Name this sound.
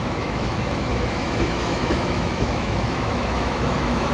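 commuter train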